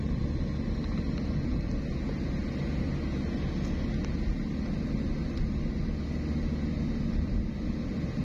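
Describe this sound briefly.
Car driving along: a steady, low road and engine rumble.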